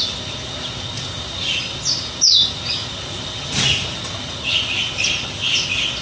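Caged blackthroat × Mozambique canary hybrids chirping: scattered short high chirps, one louder falling chirp about a third of the way in, then a quick run of about three chirps a second near the end.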